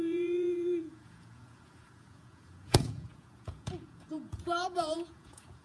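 A voice holds a long note for about a second. About three seconds in comes one sharp smack of a long pole swung into a football, followed by two lighter knocks and short vocal cries.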